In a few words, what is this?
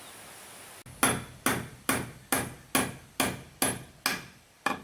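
hammer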